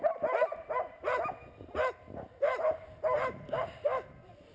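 Harnessed sled dogs, Alaskan husky and malamute mixes, barking and yipping in short, rapid calls, about three a second: the excited barking of a team held back and eager to run.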